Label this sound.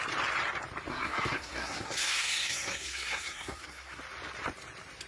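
wind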